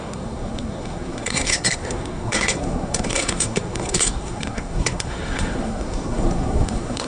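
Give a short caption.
Water poured from a plastic bottle into a steel camp mug.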